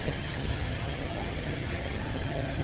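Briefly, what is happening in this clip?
Tangara double-deck electric multiple unit rolling past on the rails, its wheel and running rumble growing louder as it comes closer.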